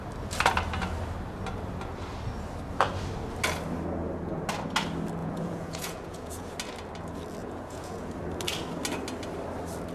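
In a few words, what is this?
hand tools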